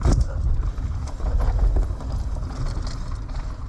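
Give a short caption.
Mountain bike descending a dirt forest trail, heard from a camera mounted on the rider: steady tyre and wind rush with the bike rattling, and several hard knocks as it hits bumps and roots.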